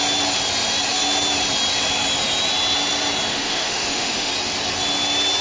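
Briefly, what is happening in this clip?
Heavy-duty electric drill, chained and braced to a truck's steel chassis frame, running steadily as it drills into the frame: a high, steady motor whine over a low hum.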